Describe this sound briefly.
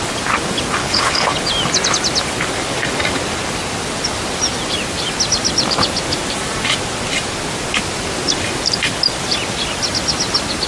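Small birds chirping in short, quick trilled series over a faint steady background hiss.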